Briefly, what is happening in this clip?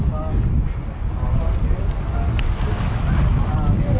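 Wind buffeting the microphone over water washing along the hull of a tall ship under sail.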